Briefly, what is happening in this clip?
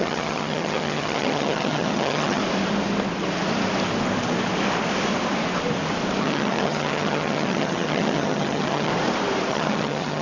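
Wind buffeting the microphone over waves washing through the inlet, a steady rushing noise.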